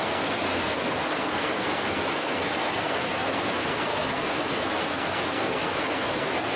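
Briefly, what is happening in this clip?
Stream water rushing steadily.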